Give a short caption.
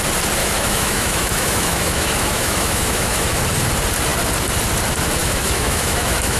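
Steady rain falling on the street and surfaces.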